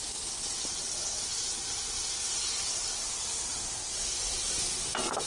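Floured chicken thigh pieces sizzling in hot oil in a cast iron Dutch oven, a faint steady frying hiss as they sear. Two light clicks come near the end.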